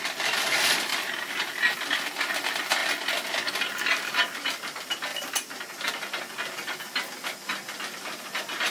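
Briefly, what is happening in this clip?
Sugarcane juice mill (moenda) running: metal gears and rollers rattling and grinding steadily, with about six louder crunching stretches as cane stalks are pressed through the rollers.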